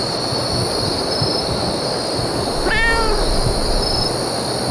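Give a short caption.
Outro sound bed.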